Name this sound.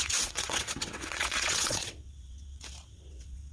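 card pack wrapper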